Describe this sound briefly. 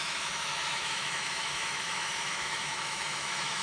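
Bernzomatic MAP-gas hand torch burning with a steady hiss as it heats cast-aluminium engine cases to brazing temperature.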